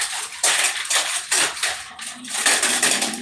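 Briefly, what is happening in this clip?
Clattering and rustling of small objects being handled, in uneven bursts.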